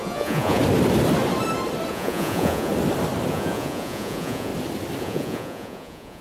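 Ocean surf washing on a shore as a steady rushing sound, swelling about half a second in, then slowly fading out near the end.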